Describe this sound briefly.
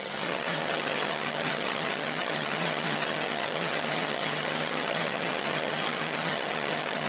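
Loud, steady fan noise of server-room cooling and rack equipment, with a low hum.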